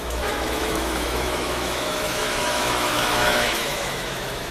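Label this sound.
pouring water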